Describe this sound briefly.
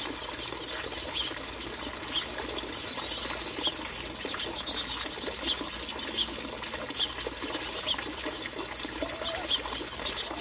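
A flock of finches feeding.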